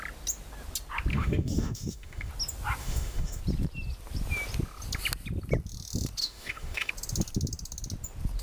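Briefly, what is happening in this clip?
Thrush nightingale and marsh warbler singing from scrub: many quick, varied high notes, whistles and short rattling trills throughout. Wind rumbles on the microphone underneath.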